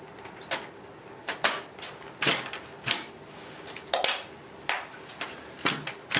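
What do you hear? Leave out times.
A Dynafit Radical ST tech binding being worked with a ski boot: about a dozen irregular sharp clicks and knocks of metal and plastic as the boot goes into the pins and the binding is switched back to walking mode.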